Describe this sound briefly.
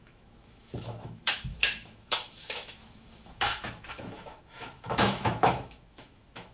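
A thin aluminium sheet being handled and shifted on a wooden workbench.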